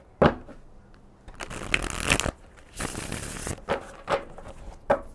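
A deck of tarot cards being shuffled by hand: two short bursts of shuffling, about two and three seconds in, with a few light card taps before and after.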